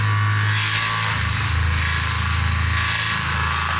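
Handheld percussion massage gun running pressed against the shoulder-blade muscles, a steady low buzz that drops to a deeper hum about a second in.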